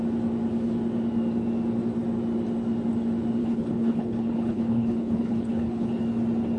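Steady electrical hum of a running appliance motor, with an even fan-like hiss.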